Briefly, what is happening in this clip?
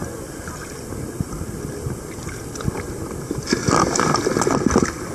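Seawater sloshing and gurgling around a camera held at the surface in a waterproof housing.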